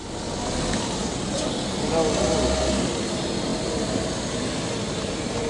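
Steady background hiss with faint, indistinct voices.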